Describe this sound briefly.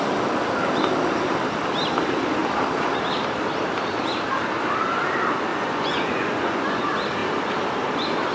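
Outdoor ambience.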